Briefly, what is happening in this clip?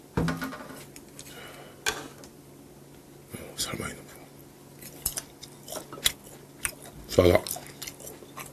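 Close chewing of fermented skate (hongeo): soft wet chewing with crunches, and light clicks of metal chopsticks, over a faint steady hum.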